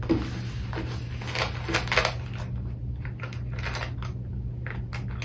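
Crinkling and clicking of a plastic-windowed tool pouch being handled as screwdrivers are picked from it, in short irregular bursts over a low steady hum.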